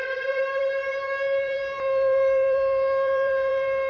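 Air-raid siren holding one steady tone after its wind-up, stepping up in loudness about two seconds in.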